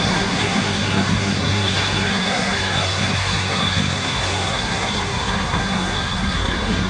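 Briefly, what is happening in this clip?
Class 158 diesel multiple unit pulling away from a station platform.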